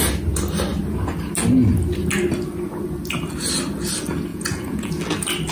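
Close-up wet chewing and mouth clicks while eating rice and buffalo curry by hand, with fingers squishing and mixing the rice on the plate. A short low hum from the eater about one and a half seconds in is the loudest moment.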